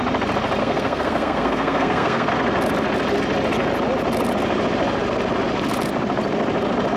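Boeing Vertol 107-II (Kawasaki KV-107-II) tandem-rotor helicopter flying past, loud and steady: the rapid, even beat of its two rotors over the whine of its twin turboshaft engines.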